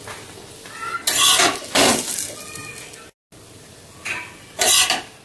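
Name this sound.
spatula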